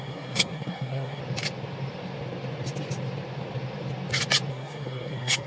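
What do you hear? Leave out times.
Metal cake spatula scraping frosting on a cake, in about ten short, irregular strokes, over a steady low hum.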